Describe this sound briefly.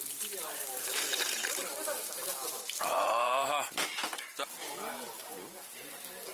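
Background voices in a busy restaurant, talking indistinctly throughout.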